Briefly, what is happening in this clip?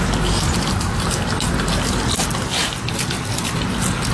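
Two Renascence Bulldogge puppies chewing and licking raw fish: irregular wet clicks and crunches of their teeth on the fish, over a low steady rumble.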